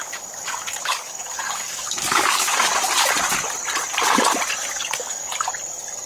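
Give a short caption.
Water splashing and sloshing in irregular bursts, with trickling between them, over a faint steady high tone.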